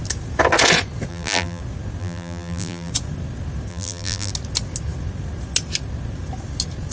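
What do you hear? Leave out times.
Small steel screwdriver bits and bit holders clicking and clinking as they are handled and set down on a wooden desk: scattered light ticks with a few louder clacks, over a steady low hum.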